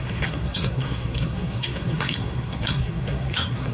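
Eating sounds at the table: scattered sharp clicks and crackles of snow crab shell being cracked and peeled by hand, with chewing, over a low steady hum.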